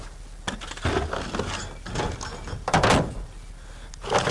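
Scrap junk being dumped out of a truck bed: a run of knocks, thuds and clattering crashes, the loudest about three seconds in and another near the end, over a steady low hum.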